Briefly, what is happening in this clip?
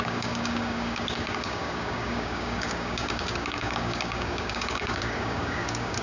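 Typing on a mechanical keyboard with white sculpted keycaps: quick runs of key clicks broken by short pauses, over a steady low hum.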